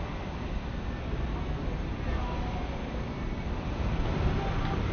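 Busy city street ambience: a steady low rumble of traffic with the indistinct chatter of passers-by.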